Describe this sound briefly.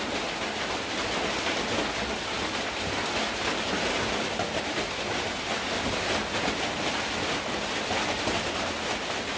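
Hail and heavy rain pelting corrugated metal roofs and the ground: a dense, steady clatter of countless small impacts.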